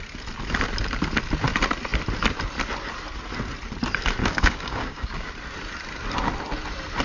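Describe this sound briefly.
Specialized Turbo Levo e-mountain bike ridden over rough dirt singletrack.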